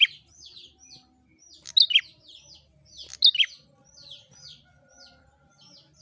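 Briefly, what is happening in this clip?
Prenjak calling persistently.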